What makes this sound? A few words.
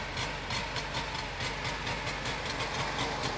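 car engine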